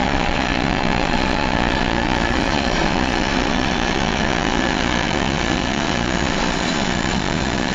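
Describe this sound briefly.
ZSSK Class 750 diesel locomotive pulling away with a loco-hauled passenger train. Its diesel engine runs steadily under power and grows a little louder as the train gathers speed, with the rumble of the train rolling along the track.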